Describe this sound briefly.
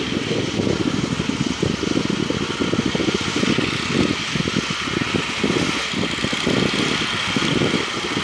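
Tractor diesel engines running.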